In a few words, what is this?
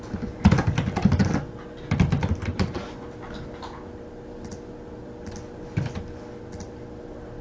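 keyboard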